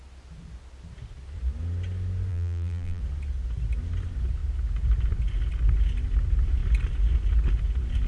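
Vehicle driving across a gravel car park, heard from inside the cabin. A low rumble of engine and tyres comes up about one and a half seconds in and grows, with the engine note rising and dipping a few times and light ticking of stones under the tyres.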